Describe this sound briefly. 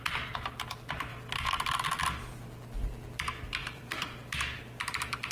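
Fast continuous typing on Durgod K320 TKL mechanical keyboards.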